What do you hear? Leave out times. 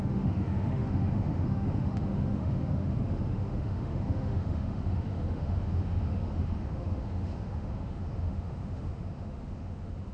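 Steady low road and engine rumble inside a moving Toyota RAV4's cabin.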